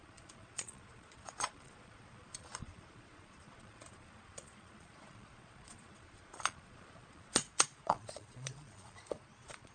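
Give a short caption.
Scattered light clicks and snips from scissors and hand tools on an old fan motor's stator.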